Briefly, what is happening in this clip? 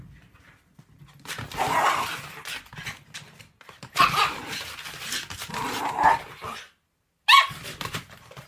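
Elderly Shiba Inu barking in repeated bouts separated by short pauses.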